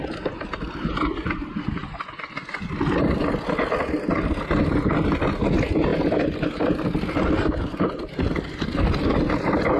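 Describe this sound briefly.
Mountain bike riding down a rough trail.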